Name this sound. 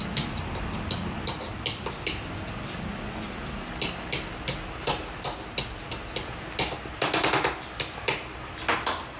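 spoon on plate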